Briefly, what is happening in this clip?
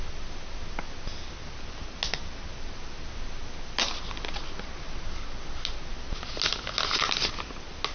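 Hands crinkling and tearing open plastic candy pouches.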